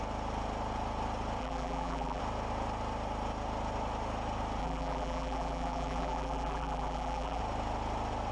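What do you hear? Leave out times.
Clarke FG5100ES petrol generator engine running steadily at a constant speed, now starting and running after its carburettor was repaired.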